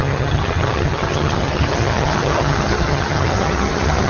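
Shallow rocky creek trickling steadily, with an uneven low rumble on the microphone.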